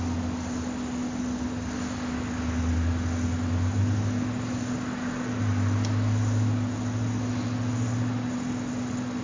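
Australian tarantula (Phlogius sp. 'Sarina') stridulating: a soft, faintly pulsing hiss, over a steady low hum.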